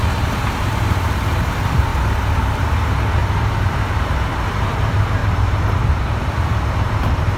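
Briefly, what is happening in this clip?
Fire trucks' engines running at a standstill, a steady low rumble.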